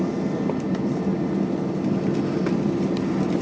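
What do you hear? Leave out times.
Cabin noise of an Airbus A320-232 taxiing: its IAE V2500 engines running at low taxi thrust, a steady hum with two held tones over a hiss of air and rolling noise, with a few light rattles and clicks.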